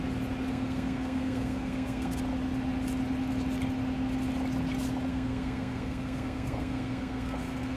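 Steady machine hum holding one constant low tone, with a few faint light ticks. The sound cuts out for a moment near the end.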